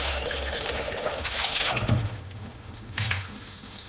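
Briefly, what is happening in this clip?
Tap water running into a bowl in a sink while hands swish and rub oyster mushrooms in the water to wash them.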